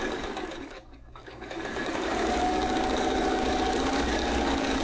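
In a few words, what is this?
sewing machine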